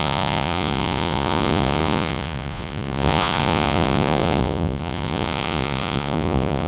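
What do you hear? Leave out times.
Aprilia RS4 125's single-cylinder four-stroke engine ticking over.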